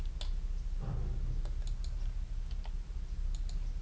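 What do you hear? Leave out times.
Scattered clicks of a computer keyboard and mouse as keys are pressed and the camera is moved in the program, over a steady low hum.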